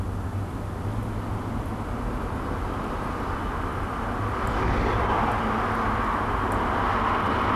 Soundscapes > Urban
Late night ambience in Parkheid, Glasgow.